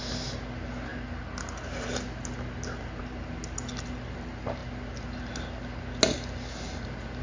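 Soft eating sounds with small clicks of a metal spoon and chopsticks against a ceramic noodle bowl, and one sharper clink about six seconds in.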